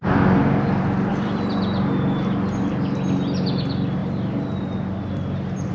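Small birds chirping in short quick series, over a steady low hum.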